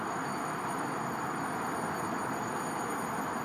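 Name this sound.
fire truck siren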